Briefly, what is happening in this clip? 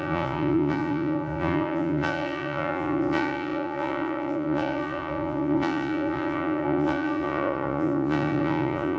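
Large bronze church bells ringing in a bell tower, heard loud and close from inside the belfry beside them.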